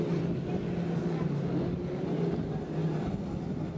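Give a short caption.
Watercraft engine droning steadily, its pitch dipping and rising slightly a few times.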